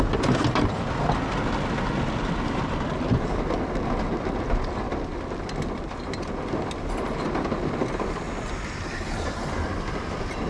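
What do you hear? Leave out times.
Rain drumming steadily on a van's roof, with scattered clicks and knocks as plastic food containers, a cup and a small folding camping gas stove are handled and set down on a wooden tabletop.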